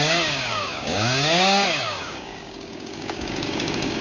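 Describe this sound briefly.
Stihl MS 241 C two-stroke chainsaw at full throttle finishing a cut through a cherry log with a dull chain.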